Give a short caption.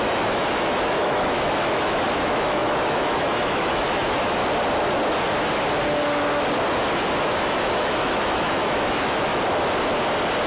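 Onboard sound of an E-flite P-47D Thunderbolt RC model in flight: a loud, steady rush of propeller wash and wind over the camera's microphone, with a faint motor note that drifts slightly in pitch.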